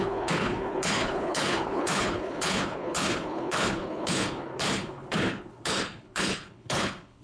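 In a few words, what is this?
hammer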